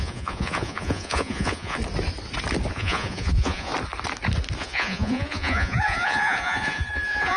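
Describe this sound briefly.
Footsteps and knocks on dry dirt ground.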